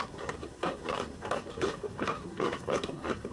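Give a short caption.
Close-up crunching of a person biting and chewing a hard lump of Oktavia chalk.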